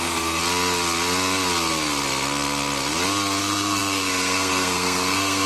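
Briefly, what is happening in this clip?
Two-stroke chainsaw mounted on a homemade portable sawmill, running at high revs while ripping a log lengthwise into lumber.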